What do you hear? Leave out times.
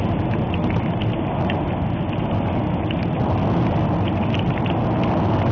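Loud, steady low rumble of a volcanic eruption.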